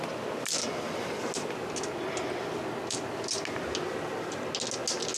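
Light clicks of plastic gaming dice being gathered and handled on a tabletop: scattered single clicks, then a quick run of them near the end.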